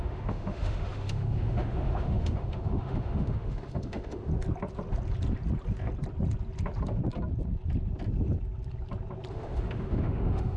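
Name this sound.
boat engine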